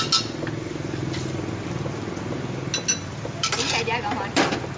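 Egg frying in a small metal pan on a street-cart burner, sizzling while a metal utensil stirs it and clinks and scrapes against the pan a few times, sharpest near the start and about four and a half seconds in. A steady low hum runs underneath.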